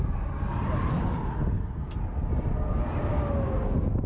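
Roadside traffic: a vehicle passes on the road with a tyre whine that falls in pitch about three seconds in, over a steady low rumble. A single light click comes about two seconds in.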